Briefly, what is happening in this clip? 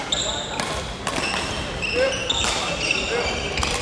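Badminton hall during play: rackets strike shuttlecocks in frequent, irregular sharp cracks from several courts, with short high squeaks of court shoes on the wooden floor. Players' and spectators' voices murmur throughout, echoing in the large hall.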